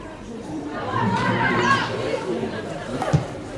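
Footballers shouting and calling to each other across the pitch, with a single sharp thump about three seconds in.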